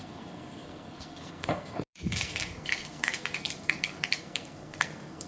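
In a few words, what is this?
frying food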